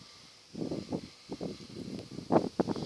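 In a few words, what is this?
microphone noise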